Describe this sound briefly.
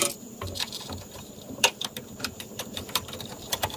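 Irregular small metallic clicks and taps of a hand screwdriver backing out the screws of a headlight retaining ring, with the loose metal ring and screws clinking.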